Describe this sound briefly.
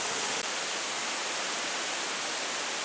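Mountain river rushing through a narrow gorge.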